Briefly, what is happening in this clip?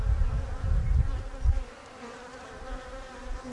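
Honey bees buzzing over an open hive: a steady hum that swells briefly now and then as bees pass close.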